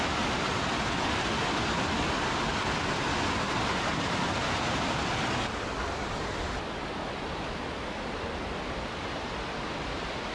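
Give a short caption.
Steady rushing of a rocky mountain creek running in whitewater rapids.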